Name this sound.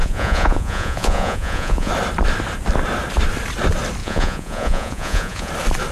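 footsteps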